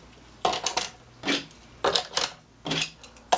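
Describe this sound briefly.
Hot Wheels die-cast toy cars being put into the hard plastic compartments of a Thomas the Tank Engine carry case.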